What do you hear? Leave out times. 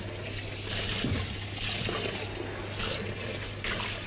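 Water from a kitchen tap running and splashing unevenly as cardoncelli mushrooms are rinsed under it in the sink.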